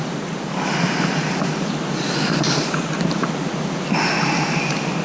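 Close breathing and sniffing through the nose, in several soft swells, with a few faint clicks as a hook is worked free of a black bream's mouth.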